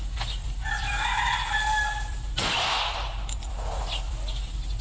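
A rooster crows once, one call about a second and a half long. Just after it ends comes a single sharp pistol shot, the loudest sound here.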